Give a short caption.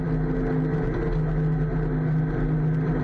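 Daimler Ferret armoured car's Rolls-Royce B60 straight-six petrol engine running at a steady pace while driving, a loud, even drone.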